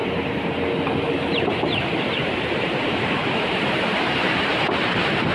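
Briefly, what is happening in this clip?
Steady rushing running noise of a moving train heard from on board, with scattered clicks and knocks.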